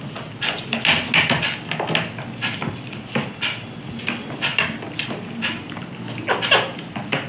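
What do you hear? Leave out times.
Indian ringneck parakeet at a mirror: its beak tapping against the glass in irregular, sharp clicks, with short soft calls now and then.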